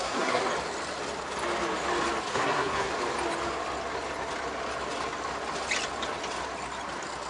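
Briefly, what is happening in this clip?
Tractor diesel engine running steadily, with the rattle and clatter of the machinery.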